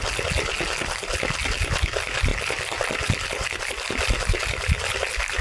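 Ice and liquid rattling and sloshing inside a metal cocktail shaker tin, shaken hard and steadily with rapid knocks of ice against the metal.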